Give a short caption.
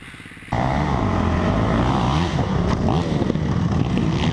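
Dirt bike engines running.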